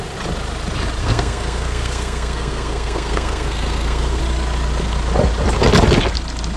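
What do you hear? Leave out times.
VW Amarok pickup crawling slowly over a loose rocky track: a steady low engine rumble, with its tyres crunching and knocking on stones several times along the way.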